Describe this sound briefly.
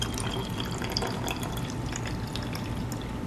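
Water poured from a plastic measuring cup into a small plastic water bottle through its narrow neck, trickling and splashing in, filling it to about three-quarters full.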